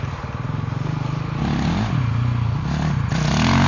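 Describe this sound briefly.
Dirt bike engine revving and easing off as it is ridden over a dirt track, the pitch rising and falling with the throttle.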